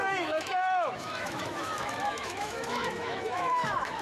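Several people shouting and calling out over one another, loudest in the first second, as the players and spectators along the sideline of a youth football game yell between plays.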